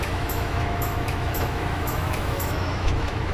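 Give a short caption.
Hand-eating sounds from a mukbang: fingers picking fried fish and rice off plates.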